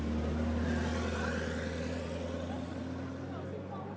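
Ferrari F40's twin-turbocharged V8 running steadily at low speed as the car passes close by, loudest about a second in and then slowly fading.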